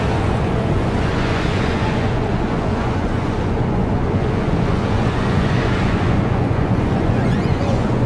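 Steady wind rushing over the microphone, with a low, even hum of ship machinery underneath.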